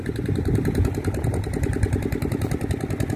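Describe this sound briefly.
Crawler excavator's diesel engine idling steadily, with a fast, even pulse.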